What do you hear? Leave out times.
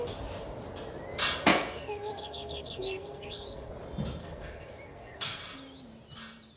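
A few sharp knocks and clatters.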